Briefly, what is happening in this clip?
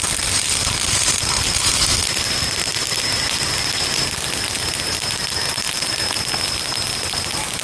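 Wood fire crackling, with rustling and tearing handling noise throughout.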